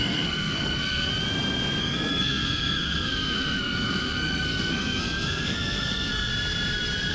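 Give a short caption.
DJI Avata FPV drone with Axisflying C175 motors in flight.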